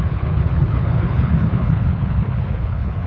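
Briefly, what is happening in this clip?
Boeing 747 on its takeoff roll, its four jet engines at takeoff power heard as a distant, steady low rumble, mixed with wind buffeting the microphone.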